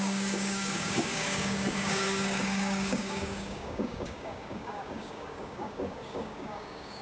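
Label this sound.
train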